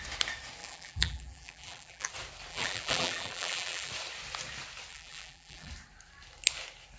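Plastic packaging being handled: crinkling and rustling, densest about halfway through, with a few sharp clicks and knocks.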